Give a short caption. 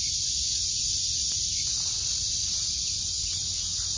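Outdoor ambience: a steady high insect chorus over a low rumble.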